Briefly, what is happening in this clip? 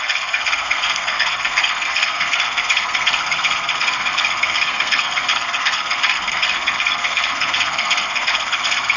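DCC sound decoder in an OO-gauge Class 25 diesel model playing its engine sound through a small, tinny speaker.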